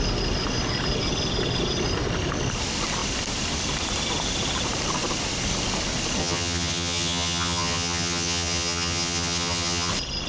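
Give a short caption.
Outdoor night ambience from a trail camera: insects chirping in a repeating pattern over a steady hiss. Scattered clicks and rustles come from wild boar and piglets rooting and feeding. The background changes abruptly several times as one recording cuts to the next.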